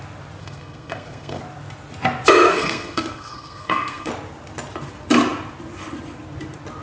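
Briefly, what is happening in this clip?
Screwdriver prying the lid off a metal paint can: scattered metallic clicks and taps.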